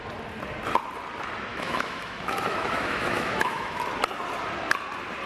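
Pickleball paddles striking a hard plastic ball during a rally: a string of sharp, hollow pops about once a second over the background noise of other courts in play.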